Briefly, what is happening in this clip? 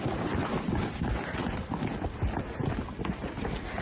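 Several people running on wet pavement.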